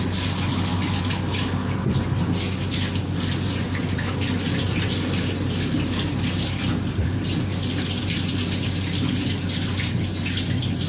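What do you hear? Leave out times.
Tap water running steadily into a sink, with a few short light knocks in the sink now and then.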